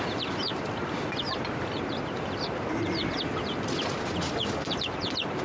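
Chicks peeping in quick, high, falling notes several times a second, with a hen's low cluck about three seconds in. A few sharp clinks of a ladle against steel pots and plates.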